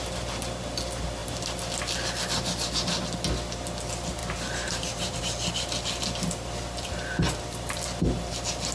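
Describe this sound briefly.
Kitchen knife scraping and sliding along a plastic cutting board as skin is cut from cod fillets, with a few sharp knocks of the blade on the board.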